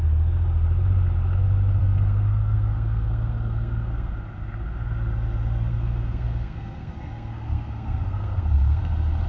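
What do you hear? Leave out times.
Heavy diesel coal-hauling truck engine running and getting louder as the truck approaches.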